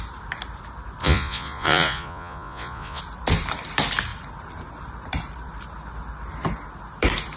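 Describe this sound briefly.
A gold-coated piece of hard soap snapped and crumbled between the fingers.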